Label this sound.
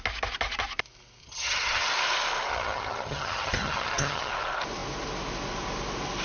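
frying eggs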